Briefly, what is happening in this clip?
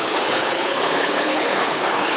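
Road traffic: cars and other vehicles driving past on a city street, a steady noise of engines and tyres whose engine pitches rise and fall as they pass.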